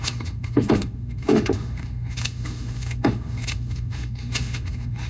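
Scissors snipping a strip of paper into short pieces: a run of quick sharp snips, with louder knocks about one and a half seconds in and again a little after three seconds.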